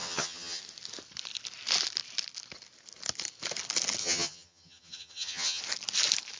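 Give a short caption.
A mailing envelope being torn open by hand, with paper and packaging crinkling in long spells.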